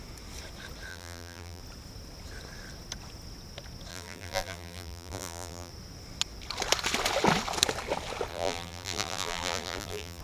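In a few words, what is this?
fish splashing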